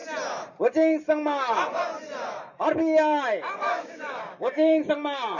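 A crowd of men shouting a slogan in chorus, led by a man on a microphone through a small portable loudspeaker: short shouted calls about every two seconds, each falling in pitch. The chant is the party name "RPI".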